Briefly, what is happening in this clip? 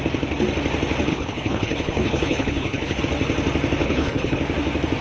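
Engine of a homemade sawmill running steadily at idle with a fast, even beat, the saw unloaded while no log is being cut.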